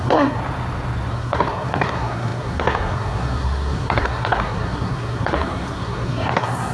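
Distant fireworks going off: sharp bangs and pops at irregular intervals, about ten in all.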